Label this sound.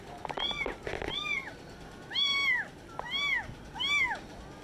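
kitten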